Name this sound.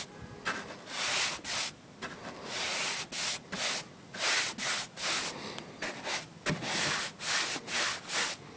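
paintbrush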